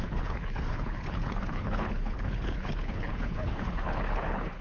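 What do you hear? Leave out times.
Mountain bike riding over loose gravel and dirt.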